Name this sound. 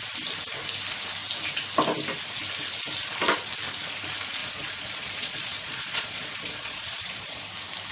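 frying onion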